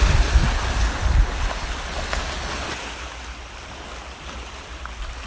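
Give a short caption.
Small waves washing against a rocky shoreline with wind, heard as a steady rushing noise.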